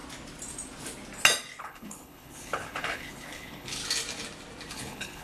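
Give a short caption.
Cutlery and dishes clinking at a dinner table: a scattered string of light clicks and clatters.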